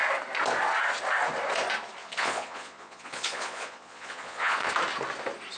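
Soft-sided pet carrier made of 600D Oxford fabric being folded flat by hand: irregular rustling and scraping of the stiff fabric panels, with several sharp knocks as the panels fold over.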